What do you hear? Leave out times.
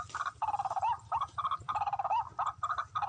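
Tikling (barred rail) calling.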